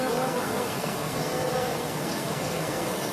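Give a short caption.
Bee buzzing.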